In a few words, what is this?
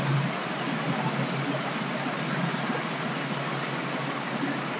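noise hiss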